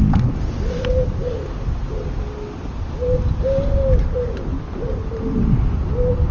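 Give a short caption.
A pigeon cooing in repeated phrases of soft, low notes, each phrase with one longer drawn-out note, over a low background rumble.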